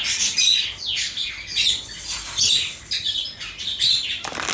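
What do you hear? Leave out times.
Small dry seeds pouring from a metal scoop into a large metal bowl of seed and egg-food mix, a dry rustling hiss of grain with small clicks, in several pours with short pauses between them.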